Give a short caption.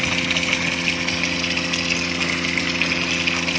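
Biofloc tank aeration running: a steady motor hum over water bubbling and lightly splashing.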